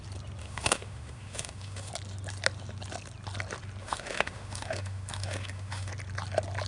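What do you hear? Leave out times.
Boxer-mix dogs chewing raw salmon heads: irregular wet crunches and sharp cracks as bone and cartilage break between their teeth, over a steady low hum.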